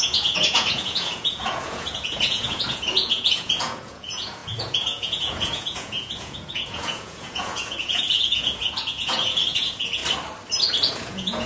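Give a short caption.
Caged finches, goldfinches and canaries, chirping and twittering together, many short calls overlapping without a break.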